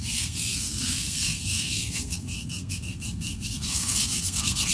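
Gloved hands handling and rubbing a wooden mallet: faint scuffing and rustling.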